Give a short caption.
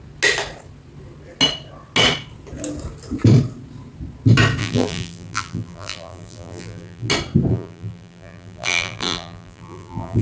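Kitchen utensils and dishes clinking and knocking during food preparation: a string of short, irregular clicks and taps, a few of them heavier knocks.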